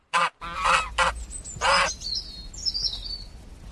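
Four short honking bird calls in the first two seconds, followed by a few faint, high chirps.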